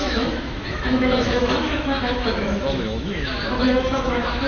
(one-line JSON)
{"title": "Airport of Blagnac, Blagnac, France - Voice in a airport of Blagnac, Blangnac, France.", "date": "2016-12-21 09:00:00", "description": "A female voice invites passenger to go to a specific gate, people are talking and waiting for the check in. French people are talking near me.", "latitude": "43.63", "longitude": "1.37", "altitude": "160", "timezone": "GMT+1"}